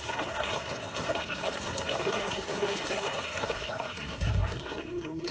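Caravan kitchen tap running a steady, unpulsing stream into a bowl of water in the sink, fed by a 12 V Whale pump through a newly recalibrated pressure switch. There is a brief low thump about four and a half seconds in.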